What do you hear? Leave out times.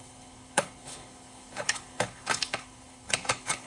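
Irregular light plastic-and-metal clicks and clatter from a Technics SL1400MK2 turntable's tone-arm lift and return mechanism being worked by hand, its gear turned through the cycle.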